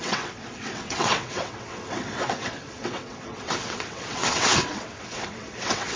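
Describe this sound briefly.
Border Collie puppy chewing on a toy and shifting about in its pen, heard as irregular small clicks, scratches and rustles.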